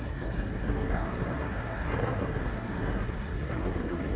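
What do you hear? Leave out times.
Honda CRF250L single-cylinder engine running at a steady road cruise, heard under heavy wind rushing over the microphone.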